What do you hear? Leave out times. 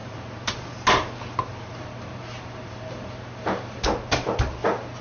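A steel cleaver chopping through roast poultry on a thick wooden chopping block.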